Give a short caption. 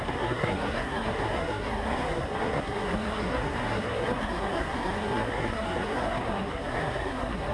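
Steady wind noise buffeting a roof-mounted camera's microphone on a car moving at speed, with the car's running noise blended underneath.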